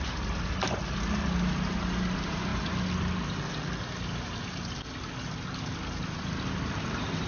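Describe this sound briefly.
Steady trickle of running water in a garden fish pond.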